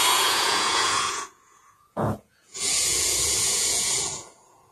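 A man breathing deeply and slowly during a held stretch. A long rushing breath stops about one and a half seconds in, a short sharp breath follows about two seconds in, and another long breath runs from about three to four and a half seconds, with a brief sharp breath at the very end.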